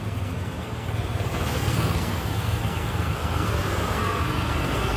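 Motor scooter engine running and drawing closer along a narrow street, over a steady hum of traffic; it grows a little louder about one and a half seconds in.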